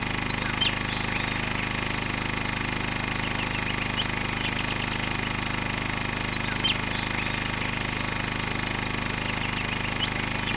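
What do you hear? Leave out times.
Small electric hobby motor driving a miniature chilli-grinding machine by a belt. It starts with a burst of rapid crackling clicks as the wire is touched to the motor's contact.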